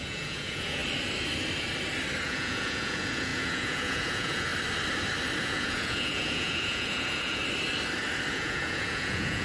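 Waste-trim extraction blower on a paper slitter rewinder switched on. Its air rush swells over about a second, then holds a loud, steady noise as it draws off the waste paper trim.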